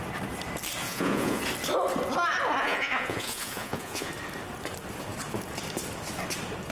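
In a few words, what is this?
voice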